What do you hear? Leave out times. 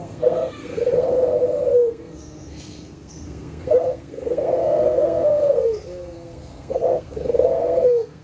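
White ringneck dove (puter) cooing over and over.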